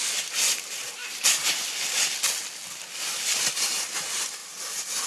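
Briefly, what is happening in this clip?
Dry leaf litter crackling and rustling as a treeing walker coonhound scuffles with a raccoon on the forest floor.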